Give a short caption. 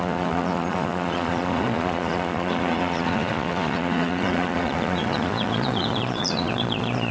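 Small birds chirping and trilling outdoors, short high calls scattered throughout, over a steady low hum.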